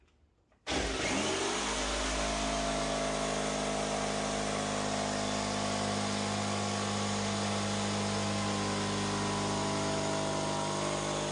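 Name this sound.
jigsaw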